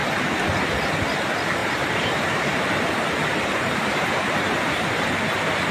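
Steady rushing of a muddy river in spate after heavy rain, with rain falling.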